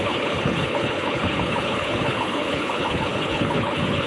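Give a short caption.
Steady mechanical running noise, like a motor or engine running, starting abruptly and continuing evenly.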